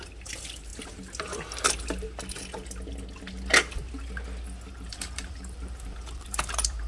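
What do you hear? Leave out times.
Fluid draining and trickling from a disconnected hose in an engine bay, with several sharp clicks and knocks of hoses and fittings being handled.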